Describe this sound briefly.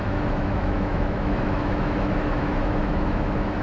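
A 4WD SUV driving on a dirt mountain road: steady engine and tyre noise with a low rumble.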